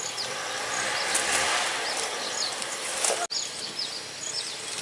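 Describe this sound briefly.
Rural outdoor ambience of insects and birds chirping.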